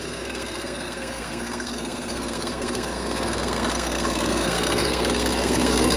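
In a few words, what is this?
string trimmer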